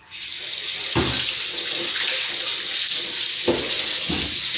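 Kitchen tap turned on a moment in, water then running steadily into a stainless-steel sink and splashing over a chayote held under it. Three low thumps from handling in the sink.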